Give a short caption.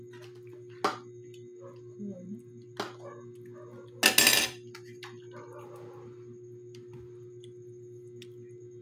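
Metal spoons clinking and scraping on ceramic bowls and plates: scattered sharp clicks.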